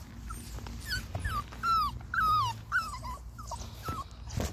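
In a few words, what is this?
puppy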